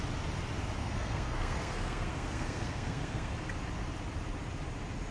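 Steady road traffic: motor scooters and motorbikes passing close by, with a low engine rumble.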